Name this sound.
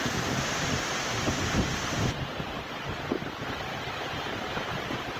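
rain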